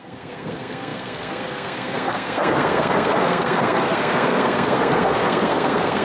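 Recording of heavy rain with thunder, fading in from silence and growing louder about two and a half seconds in.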